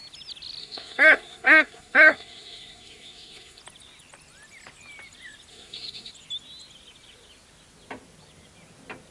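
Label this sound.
duck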